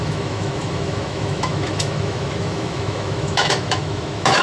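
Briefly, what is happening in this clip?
Dishes and utensils clinking and knocking now and then over a steady machinery hum.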